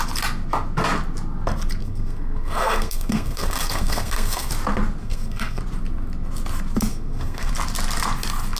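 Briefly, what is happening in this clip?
The plastic wrap and cardboard of an Upper Deck Black Diamond hockey card box being torn open by hand: repeated tearing and crinkling in several bouts.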